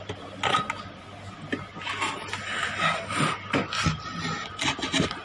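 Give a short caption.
Irregular small clicks and knocks of hands handling an audio amplifier's circuit boards, wires and plug-in connectors, with a few sharper clicks among them. A faint steady whine and low hum run underneath.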